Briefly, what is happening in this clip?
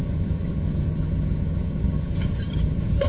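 Tools and small metal parts being handled on a workbench during amplifier assembly: scattered clicks and taps over a steady low hum.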